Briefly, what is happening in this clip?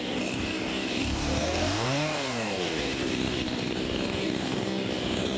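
Stihl MS 362 R two-stroke chainsaw idling.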